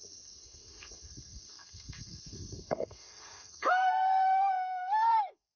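A man's long, loud call out to someone far off, held on one high pitch for about a second and a half, then rising and dropping before it stops. Before the call, a steady high chorus of crickets runs underneath.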